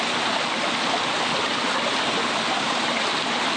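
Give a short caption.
Stream water running steadily over rocks, a continuous rush.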